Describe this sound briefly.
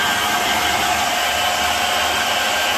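Hair dryer switched on and running steadily, drying a wet dog's fur after its bath, with a thin steady whine over the rush of air.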